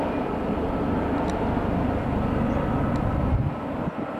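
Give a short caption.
AgustaWestland AW169 twin-turbine helicopter flying low overhead and moving away: rotor and turbine noise fading gradually.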